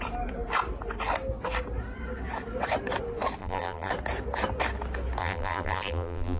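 Metal parts of an Angénieux Retrofocus Type R11 lens being turned and handled by hand: a quick, irregular series of small clicks and scrapes, two of them louder near the start.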